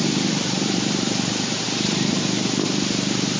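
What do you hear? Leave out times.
Domestic cat purring steadily and faintly.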